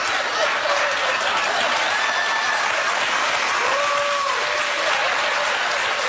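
Studio audience applauding steadily, with a couple of voices briefly calling out over the clapping.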